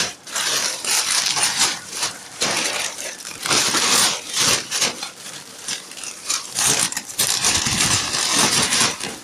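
Thin plastic shopping bags crinkling and rustling in irregular bursts as packaged squishy toys are handled and put into them.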